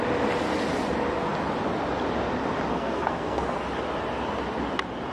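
Steady outdoor background noise, an even wash of sound with nothing standing out, broken by a single sharp click about four and a half seconds in.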